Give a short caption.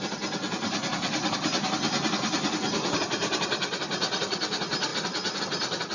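Toy train running on plastic track: a steady whirring rattle from its motor and wheels with fast, fine ticking.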